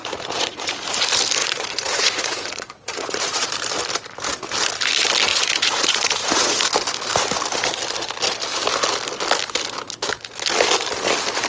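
Thin, generic-brand aluminium foil crinkling as it is wrapped and pressed by hand around a cardboard tube, with a brief lull about two and a half seconds in.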